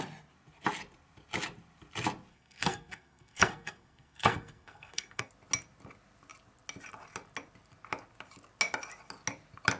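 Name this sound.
knife chopping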